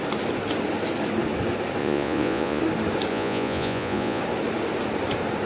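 Origami paper being handled and creased: faint, scattered crinkles and scrapes over a steady background hiss.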